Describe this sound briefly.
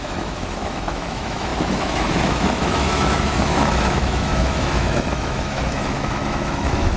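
Small engines of Japanese mini 4x4 trucks running under load off-road, the engine note rising and falling as they are driven hard. The sound changes abruptly a few times.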